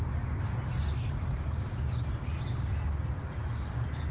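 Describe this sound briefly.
Steady low background rumble, with small birds chirping on and off throughout.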